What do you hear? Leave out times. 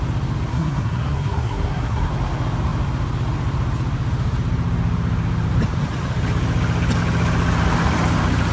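A mobile crane's engine running steadily at idle.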